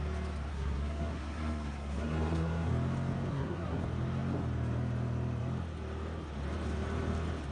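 Off-road vehicle's engine running hard while it spins donuts on dirt, its low drone swelling and easing with the throttle, under a steady rushing noise.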